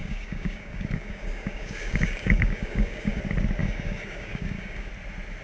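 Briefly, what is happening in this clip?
A vehicle driving along a winding road: steady road and wind noise, broken by scattered knocks and rattles, with a louder stretch of hiss early on.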